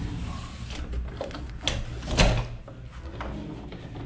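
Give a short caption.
A door being handled: several sharp clicks and knocks.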